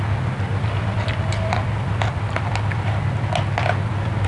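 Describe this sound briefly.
Metal spoon and fork clicking and scraping against a plate in a scatter of light, irregular clicks while eating, over a low steady hum.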